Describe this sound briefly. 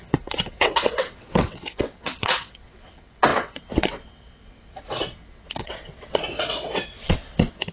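Fingers and a fingernail prying and scraping at the edge of a cardboard Samsung Galaxy S10 box, giving a string of irregular clicks, taps and small knocks.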